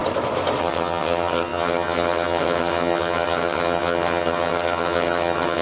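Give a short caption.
Brother LX27NT electric household sewing machine running steadily, stitching a decorative stitch pattern with a rapid, even rhythm of needle strokes.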